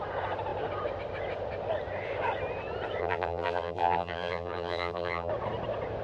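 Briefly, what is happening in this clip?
Meerkats chattering: many short overlapping chirps and peeps.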